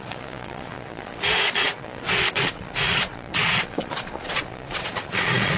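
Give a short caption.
Cordless drill run in short stop-start bursts, drilling through a wooden batten into the wall.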